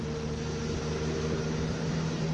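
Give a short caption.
Engine of the vehicle carrying the recorder, running and slowly rising and falling in pitch as it drives, under a steady hiss of rain, wet road and wind.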